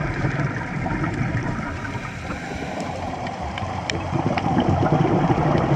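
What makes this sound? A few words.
underwater ambience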